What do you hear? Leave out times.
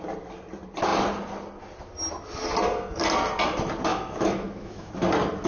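Hammer blows on corrugated metal roofing sheets as they are fastened down, a dozen or more irregularly spaced strikes, each ringing briefly through the sheet.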